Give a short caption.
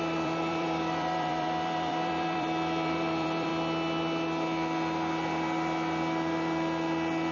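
Two-head pulveriser flour mill running, its electric motor driving the grinding heads by belt: a loud, steady hum with several held tones.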